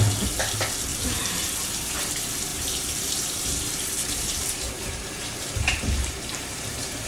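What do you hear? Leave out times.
Kitchen faucet running steadily into a stainless-steel sink basin while hands are washed and rubbed under the stream, with a few brief thumps.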